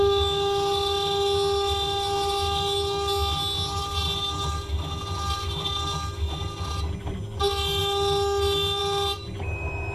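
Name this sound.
CNC router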